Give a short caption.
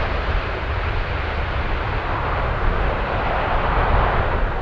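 Boeing 777 twin jet engines during landing rollout.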